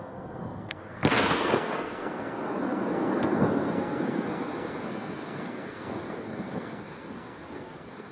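A 125 mm aerial shell bursting about a second in: a single sharp bang that rolls on into a long rumbling echo and slowly fades. The shell is a 1994 strobe shell whose aged break charge the uploader calls a little weak.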